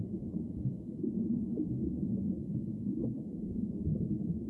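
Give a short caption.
Muffled underwater ambience: a low, uneven rumble of moving water with a few faint scattered clicks.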